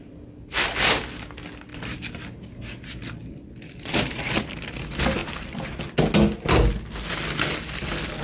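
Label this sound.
plastic bag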